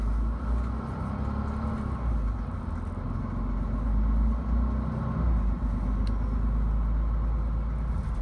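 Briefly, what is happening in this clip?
Mercedes-Benz Citaro II city bus heard from inside while driving: its engine and drivetrain run with a steady low rumble.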